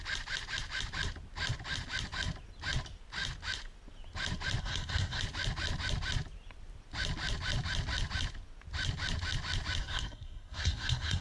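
Airsoft guns firing full-auto bursts, about eight shots a second, in repeated strings of one to two seconds with short pauses between them.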